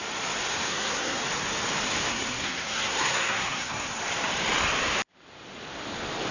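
Small sea waves washing up onto a sandy shore, a steady rushing wash with some wind on the microphone. The sound cuts out abruptly about five seconds in and fades back in.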